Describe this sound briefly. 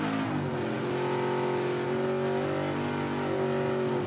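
Porsche 804 Formula 1 car's air-cooled flat-eight engine being revved repeatedly, its pitch rising and falling.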